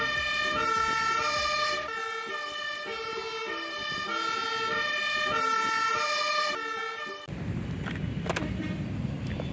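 Fire-engine siren sounding two alternating tones over and over. It cuts off suddenly about seven and a half seconds in, and a steady rushing noise follows.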